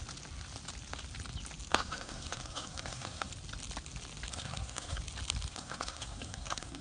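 Small wood fire crackling, with scattered clicks and pops and one sharp pop about one and a half seconds in, over a low rumble.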